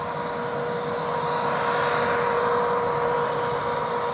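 Twin-engine jet airliner's engines, a steady rushing noise with a steady whine, swelling slightly in the middle, as the jet climbs away.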